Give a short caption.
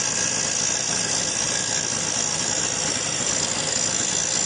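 Benchtop belt-and-disc sander running steadily, its 6-inch disc spinning.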